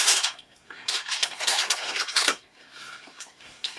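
Handling noises as dishes and utensils are picked up and moved: a short scrape at the start, then a run of quick rustling and clattering strokes for about a second and a half.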